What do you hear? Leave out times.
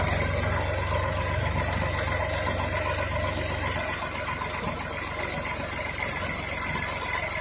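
Swaraj 960 FE tractor's three-cylinder diesel engine running steadily while the tractor labours with a rear wheel sunk in wet mud.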